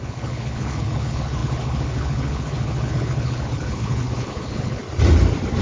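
Hero Destini 125 scooter's single-cylinder four-stroke engine idling steadily, freshly rebuilt with a new piston, camshaft and timing chain, then revved twice briefly with the throttle near the end.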